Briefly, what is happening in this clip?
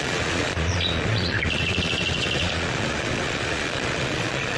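Outdoor ambience.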